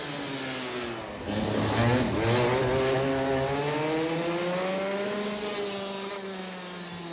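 Racing go-kart engine running: its pitch drops for about two seconds, then climbs steadily as the kart accelerates, and eases off again near the end.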